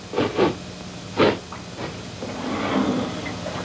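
A few short knocks, then faint rustling, over a steady low hum in the soundtrack.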